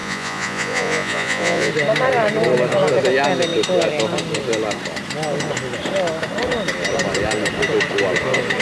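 Indistinct voices of people talking, over an engine running steadily.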